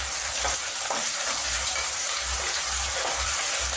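Chopped garlic, onion and green chillies with fenugreek seeds sizzling steadily as they fry in hot oil in a metal kadhai. A metal spatula stirs them, scraping and tapping against the pan at irregular moments.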